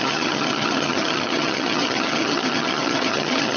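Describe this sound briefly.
John Deere 4850's six-cylinder turbodiesel engine, out of the tractor, running at low idle.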